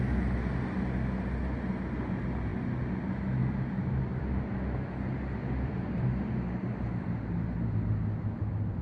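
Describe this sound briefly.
Street traffic.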